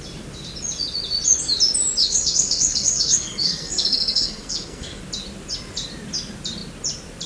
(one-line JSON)
{"title": "Anneville-Ambourville, France - Wren bird", "date": "2016-09-18 08:00:00", "description": "A wren bird is unhappy we travel by this way and sings loudly to spread us.", "latitude": "49.45", "longitude": "0.86", "altitude": "6", "timezone": "Europe/Paris"}